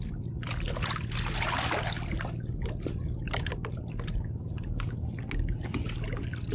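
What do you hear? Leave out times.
Water trickling and dripping off a nylon gill net as it is pulled hand over hand out of the river into a small boat, with small splashes and ticks of the net.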